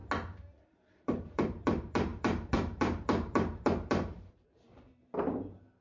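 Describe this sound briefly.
Hammer blows into wood as wiring is fastened to wooden framing: a run of about six strikes, a short pause.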